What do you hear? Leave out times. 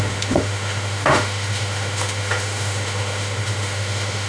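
Knife dicing avocado on a plastic cutting board.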